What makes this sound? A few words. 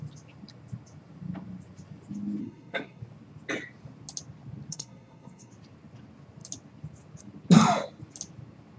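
cough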